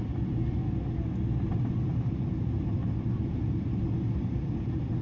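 Steady low rumble of engine and airflow noise inside a Boeing 777-300ER's passenger cabin, with no change in level.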